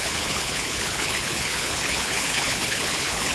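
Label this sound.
fountain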